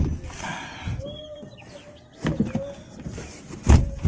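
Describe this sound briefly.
Rear seat back of a Maruti Suzuki WagonR being folded down by hand: a few knocks and rustles of the seat.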